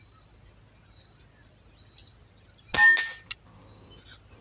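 PCP air rifle firing a single shot about three seconds in: a sharp crack with a brief metallic ring. A faint click follows about half a second later.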